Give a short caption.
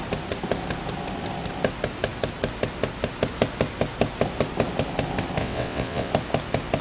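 Ink dauber being tapped rapidly and evenly onto glossy cardstock to stipple in shading.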